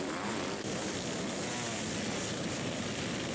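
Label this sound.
motorcycle engines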